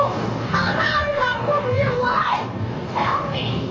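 A performer's high-pitched voice with a wavering pitch, drawn out in one long phrase and then a shorter one, without clear words.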